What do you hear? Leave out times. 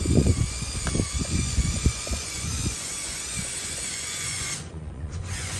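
LEGO Technic RC truck's electric motors and gear drivetrain whining as it drives, the pitch wavering.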